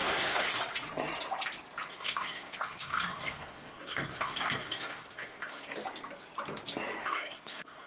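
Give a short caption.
Water running hard from a bathtub spout as a freshly repaired tub/shower valve is tested.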